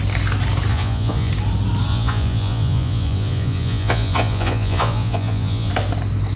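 Hard plastic clicking and knocking as a black DeWalt-to-Ingco battery adapter is handled and pushed onto a DeWalt 20V battery, ending in one loud sharp clack about six seconds in as it seats in a tight fit. A steady low hum runs underneath.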